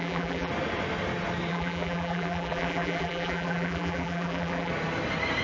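Electric multiple-unit passenger train passing close by at speed: a loud, steady rush of wheels on rails with a low hum running through it.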